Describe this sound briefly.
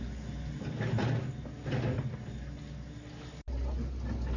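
A plastic water pipe being pulled and handled in gravelly soil.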